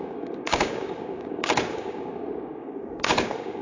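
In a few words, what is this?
machine gun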